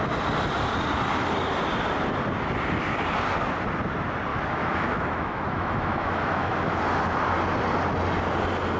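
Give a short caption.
Loaded freight train rolling past close by.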